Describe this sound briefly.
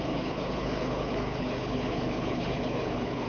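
Ducati Scrambler Sixty2's air-cooled 400 cc L-twin running under way, with a dense noisy haze over the engine.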